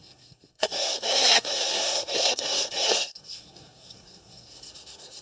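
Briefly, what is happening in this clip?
Rubbing and scratching handling noise from the camera being gripped and moved.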